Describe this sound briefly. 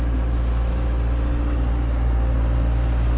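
Hitachi 120 excavator's diesel engine running steadily as it works.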